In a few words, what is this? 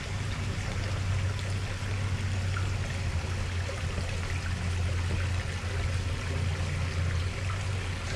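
stream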